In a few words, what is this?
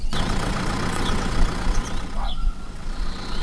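toy motor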